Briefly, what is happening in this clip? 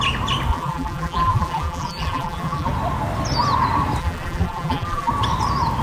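Birds chirping and twittering.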